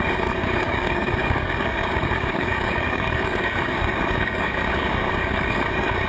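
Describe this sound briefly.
Kubota tractor's diesel engine running steadily at working speed, driving a rotary cutter (bush hog) through grass. The spinning cutter blades add to the noise.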